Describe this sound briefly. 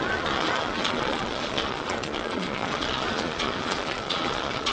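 Railway train noise: a steady, dense rumbling and clattering din.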